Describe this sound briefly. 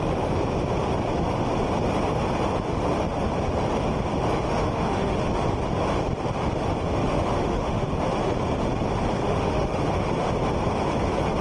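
Car driving at speed on a race track, heard as a loud, steady rush of wind and road noise with no clear engine pitch standing out.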